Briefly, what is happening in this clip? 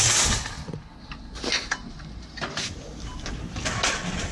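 Handling noise from a Segway Ninebot ES4 electric kick scooter being folded and lifted into a metal shopping cart: scattered sharp clicks and knocks.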